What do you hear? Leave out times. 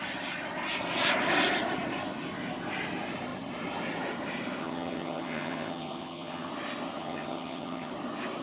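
Jet engine of a giant-scale radio-controlled Tornado model jet flying a display pass.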